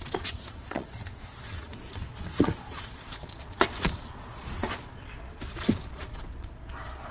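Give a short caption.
Black kitten scrabbling in a cardboard box, its claws scratching and scraping the cardboard and paper liner in irregular clicks and scrapes, several of them sharp.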